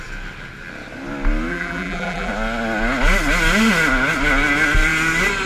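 Motocross bike engine revving up and down as the rider works the throttle and gears, quieter for the first second and louder from about three seconds in. Two sharp thuds, about one and a half seconds in and near the end.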